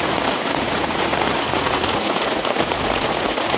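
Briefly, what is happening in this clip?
Steady rain falling on a tarp and the wet ground around it, with scattered individual drop ticks.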